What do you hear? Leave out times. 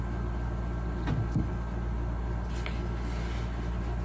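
Handling of a nylon pistol bag as a pistol is worked into its inner compartment: light fabric rustles and a few small clicks.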